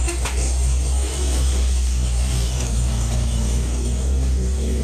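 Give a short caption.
Heavy diesel trucks and cars climbing a steep hairpin road, their engines running under load with a deep, steady drone. A vehicle horn toots.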